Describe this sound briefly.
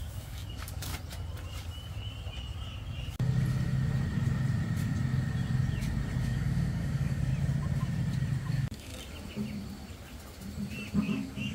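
Rural outdoor background with a high, even chirping that runs throughout.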